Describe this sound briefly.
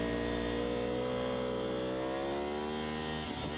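Onboard sound of a sport motorcycle at track speed.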